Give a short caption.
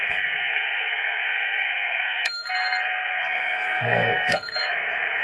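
Kenwood TS-50 HF transceiver's receiver hiss from its external speaker, a steady band of static with the squelch open.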